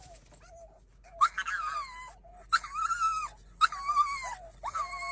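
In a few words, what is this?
dog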